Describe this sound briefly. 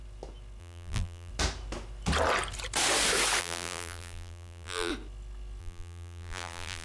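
A football thumps a couple of times on a tiled floor.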